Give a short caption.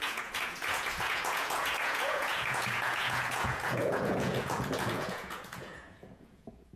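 Small audience applauding as the next singer comes on.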